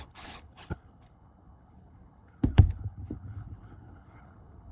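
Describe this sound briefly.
Handling noise from tools and saw parts being moved about on a wooden bench.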